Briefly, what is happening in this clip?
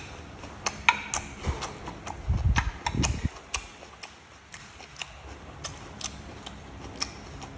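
Eating sounds: a metal spoon clicking and scraping against a ceramic plate, with chewing and mouth clicks in between.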